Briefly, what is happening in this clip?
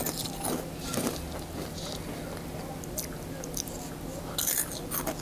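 Close-up biting and chewing of crunchy snacks, a Thin Mint cookie and red hot Cheetos: scattered crisp crunches.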